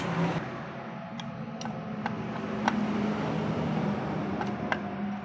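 Irregular metal clicks of a socket wrench tightening the 8 mm bolts on a motorcycle's magneto stator coil plate, over a steady low hum that swells in the middle.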